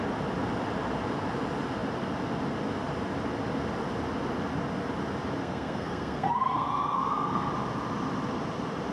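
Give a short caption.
Steady hum of city traffic.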